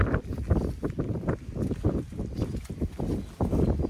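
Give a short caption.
Elephants moving and jostling at close range: a dense, irregular run of scuffs, knocks and low animal noises.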